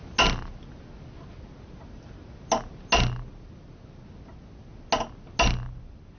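Hammer striking a steel punch held on the muzzle of a muzzleloader rifle barrel clamped in a vise, stamping decorative marks into the muzzle. Three sharp metallic strikes come about two and a half seconds apart, each with a brief high ring. A lighter tap comes just before the second and the third strikes, and another near the end.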